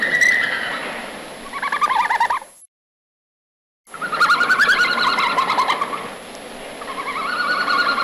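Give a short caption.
Red panda calls.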